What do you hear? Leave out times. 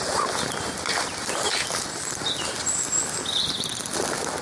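Small campfire of dry sticks and grass burning, crackling with sharp irregular pops. A bird chirps briefly now and then.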